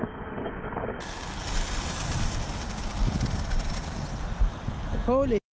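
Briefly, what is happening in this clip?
1/8-scale Arrma Kraton EXB RC truggy running hard on 6S: tyres churning over loose ground with scattered knocks.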